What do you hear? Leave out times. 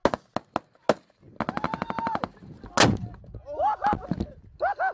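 Close rifle fire: a few single shots.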